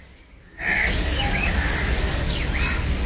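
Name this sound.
crow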